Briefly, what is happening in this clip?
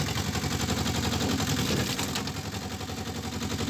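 Motor of a powered firewood splitter running steadily.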